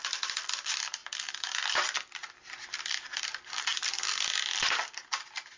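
Stiff clear plastic bulb packaging crinkling and crackling as it is worked by hand, with two sharp knocks, one about two seconds in and a louder one near five seconds.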